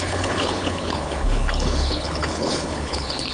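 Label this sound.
chewing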